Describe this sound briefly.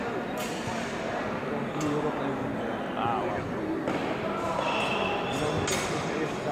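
Background chatter of a crowd echoing in a large sports hall.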